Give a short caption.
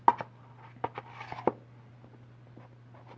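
Hands handling a mechanical vape mod.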